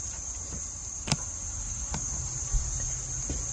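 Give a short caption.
Steady high-pitched insect chirring over a low rumble.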